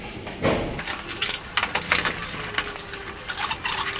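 Light metallic clicks and clatter of hand tools and parts being handled on a go-kart chassis, with a duller knock about a second in and a quick run of clicks near the end.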